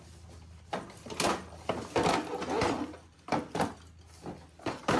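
Hard plastic tool case being shifted in and lifted out of a tool trolley's tray: a string of knocks, scrapes and clatters.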